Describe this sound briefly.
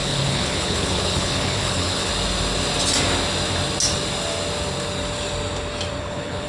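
A metal telescopic drawer channel being handled against a stainless-steel wire basket while it is lined up for fitting.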